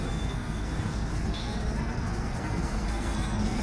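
Steady low rumble of railway locomotives at close range: a Nilgiri Mountain Railway steam locomotive moving slowly along a station platform, with a diesel locomotive standing alongside.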